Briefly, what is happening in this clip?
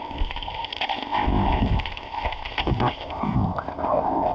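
Water sloshing and gurgling, heard muffled through an underwater camera, with irregular low thumps and an upper hiss that fades out and returns.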